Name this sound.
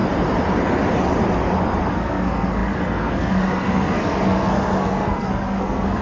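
traffic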